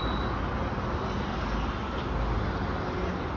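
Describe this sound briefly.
Steady city street noise: a low traffic rumble with a dense hiss.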